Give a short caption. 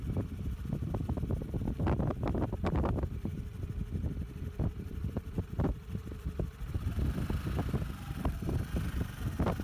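Hero Maestro scooter's engine revving hard as it tries to get through mud, loud and rough with many sharp crackles.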